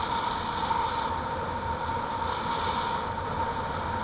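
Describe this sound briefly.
Bicycle riding along an asphalt street: steady rolling tyre and road noise with a thin constant whine and a few faint knocks from bumps in the road.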